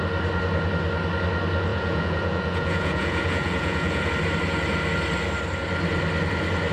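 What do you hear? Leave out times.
Harrison metal-turning lathe running steadily under power, its headstock gears giving a steady whine over a low drone.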